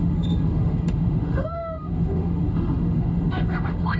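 Semi truck's diesel engine idling, heard from inside the cab as a steady low drone.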